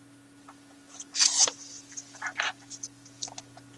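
A gloved hand squeezing and mixing minced beef, chicken and onion in a glass bowl: faint wet squishing, with two louder squelches about one and a half and two and a half seconds in, over a low steady hum.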